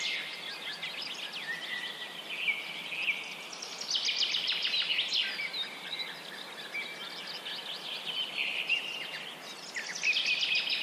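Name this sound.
bird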